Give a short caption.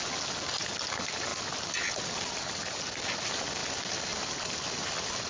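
Giant mud crabs in tamarind sauce sizzling in a hot pan: a steady hiss with scattered crackles and pops.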